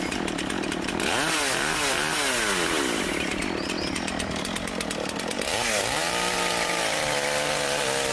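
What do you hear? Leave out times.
Chainsaw engines running and cutting, the pitch rising and falling as they rev.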